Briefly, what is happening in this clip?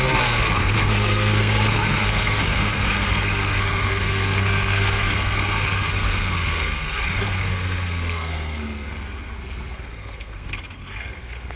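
Formula 3 single-seater engine heard from the cockpit over wind noise at speed.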